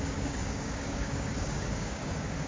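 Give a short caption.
Steady low rumble of marine diesel engines, with a steady hum over it for most of the stretch.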